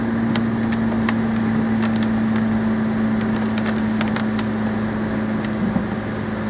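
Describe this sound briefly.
Car engine running at a steady cruise, heard from inside the cabin as a constant hum, over the hiss of tyres on a wet road and rain, with scattered faint ticks.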